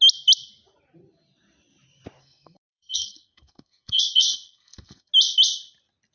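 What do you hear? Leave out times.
Quail (chinga batair) calling.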